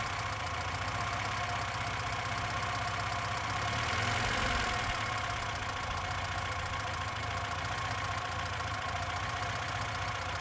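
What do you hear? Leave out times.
Lada 1200L Zhiguli's four-cylinder engine idling steadily just after starting.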